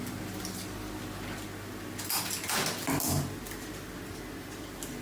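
A short cluster of clattering and rustling handling noises about halfway through, as flowers and tools are handled on a work table, over a steady low hum.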